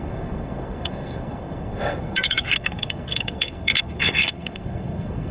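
10mm cartridges being pressed into a Glock 20 magazine: a quick run of sharp metallic clicks and clinks over about two seconds, about halfway through.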